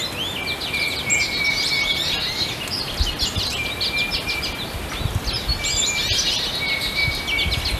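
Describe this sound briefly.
Several songbirds calling and singing at once: a busy chatter of high chirps and trills.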